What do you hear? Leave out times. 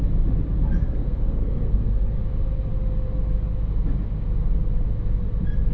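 JR Hokkaido 721 series electric train (KuMoHa 721 motor car, MT61 DC motors, 4.82 gear ratio) decelerating, heard inside the passenger cabin: a whine from the gears and motors falling slowly in pitch as the train slows, over a steady low rumble of wheels and hum.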